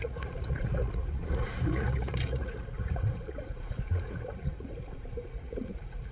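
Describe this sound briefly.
Underwater sound picked up by a submerged camera: water moving around the camera over a low, uneven rumble, with scattered small knocks.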